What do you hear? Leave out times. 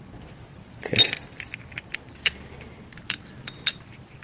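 Small metallic clicks and clinks of a micrometer and a valve follower being handled and fitted together.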